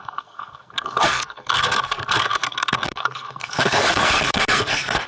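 Handling noise from a phone: loud scraping and rustling as its microphone is rubbed and covered. It starts about half a second in and is loudest from about three and a half seconds in.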